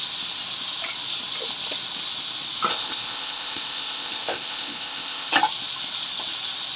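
Prawns, onions and chana dal frying in hot oil in a karai: a steady sizzle with a few sharp pops now and then, the loudest about five and a half seconds in.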